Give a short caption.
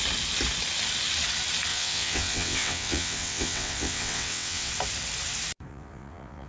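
Semolina halwa sizzling in ghee in a nonstick pan while a silicone spatula stirs and presses it.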